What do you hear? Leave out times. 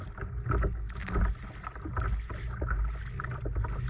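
Small waves slapping irregularly against a kayak hull on choppy water, over a steady low rumble of wind on the microphone.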